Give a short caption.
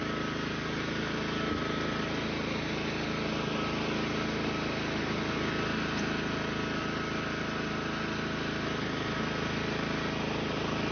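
Walk-behind brush mower's small single-cylinder gasoline engine running steadily at working speed while mowing a path through tall grass.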